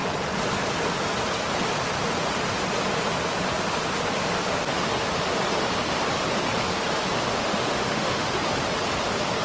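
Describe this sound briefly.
A mountain stream running over a small cascade between boulders into a pool.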